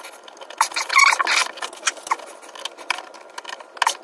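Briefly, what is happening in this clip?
Irregular small metallic clicks, scrapes and rattles of hands working copper wires onto a metal light switch and its screw terminals, with busier bursts of handling a few times.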